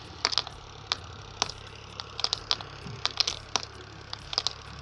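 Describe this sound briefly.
Wheat grains dropping from the outlet chute of a homemade mini thresher model into a plastic bowl: scattered, irregular clicks and ticks over a faint low hum.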